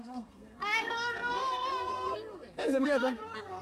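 Excited people's voices and chatter, with one high, drawn-out cry lasting about a second and a half, starting about a second in.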